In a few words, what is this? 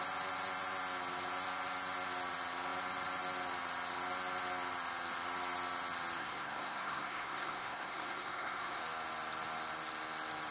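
watch alarm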